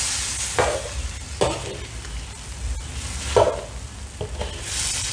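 A metal ladle stirs and scrapes boiled chicken feet through thick curry paste in a wok: a scrape every second or two, with a hiss of frying near the start and again near the end.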